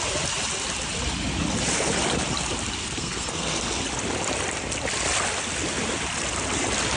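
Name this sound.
ocean waves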